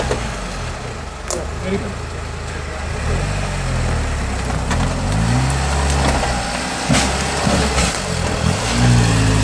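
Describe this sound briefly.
Jeep Cherokee (XJ) engine revving up and falling back again and again under load as the 4x4 crawls over a steep, rutted off-road bank, with a few sharp knocks from the vehicle striking the ground.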